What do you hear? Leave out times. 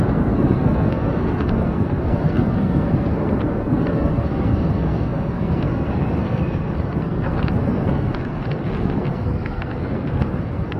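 Wind rushing over the microphone of a camera on a moving bicycle, mixed with road noise.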